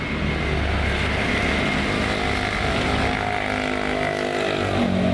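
Motor traffic, mostly motorcycle engines, running past close by as a loud, steady rumble. About three seconds in, an engine's pitch becomes more prominent and shifts slightly.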